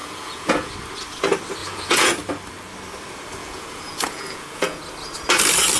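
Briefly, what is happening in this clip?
Homemade electric log splitter running with a steady motor hum as its ram pushes logs onto the wedge.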